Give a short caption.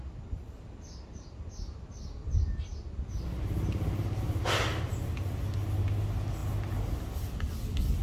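Outdoor ambience: a small bird gives a quick run of about seven short high chirps.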